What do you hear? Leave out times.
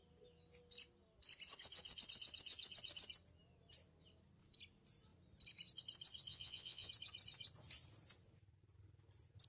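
Sogon (sogok ontong) bird singing.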